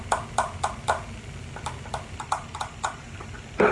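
Light clicks and taps from fingers handling a small round container, quick at first and then sparser, with one louder knock near the end.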